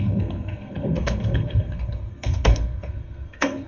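Computer keyboard typing: a run of key clicks as a file name is typed, with a few sharper, louder clicks, the loudest a pair past the middle and a single one near the end.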